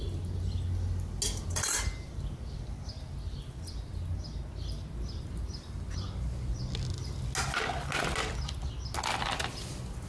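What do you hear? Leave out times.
Metal cooking pots and lids being handled: a series of separate clinks and knocks.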